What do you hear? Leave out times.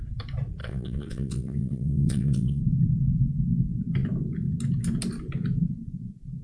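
Computer keyboard typing in irregular runs of keystrokes, over a steady low hum.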